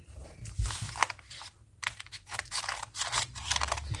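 Scissors snipping through the plastic wrapping of a magazine: a series of short, sharp cuts and crinkles, with a brief pause a little before the middle.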